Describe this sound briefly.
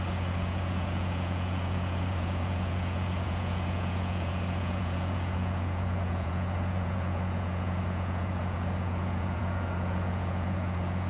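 Diesel locomotive idling at the platform, a steady low hum that does not change.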